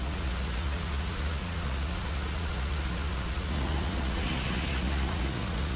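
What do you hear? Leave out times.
Engines and a Brandt grain auger running steadily while a tandem truck unloads soybeans into a bin.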